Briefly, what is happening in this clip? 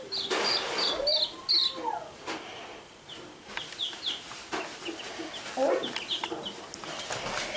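Baby chicks peeping.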